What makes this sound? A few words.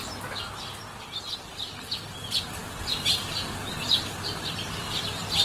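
bird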